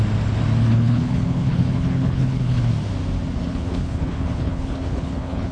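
Supercharged Sea-Doo RXP-X personal watercraft engine running under throttle as the ski pulls away on its first test run with a Stage 2 kit (upgraded supercharger and injectors). It grows somewhat quieter about three seconds in as the ski moves off.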